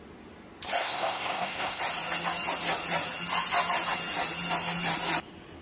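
Electric hand blender running in a steel pot of milk mixture, switched on about half a second in and off about four and a half seconds later: a steady motor hum with a churning hiss from the liquid, blending out lumps of cornflour and stabiliser powder.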